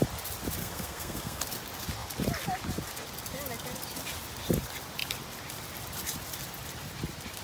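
Two puppies play-wrestling on grass, making scattered short animal noises. A few brief pitched sounds come near the middle, and the loudest comes about four and a half seconds in.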